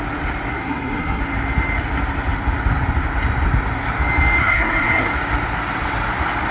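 Distant Case IH Quadtrac 540 tracked tractor engine running with a steady drone over a low rumble. A short high whine comes in about halfway through.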